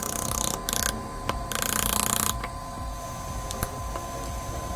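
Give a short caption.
Shattered iPhone XS Max back glass peeled off its adhesive by hand.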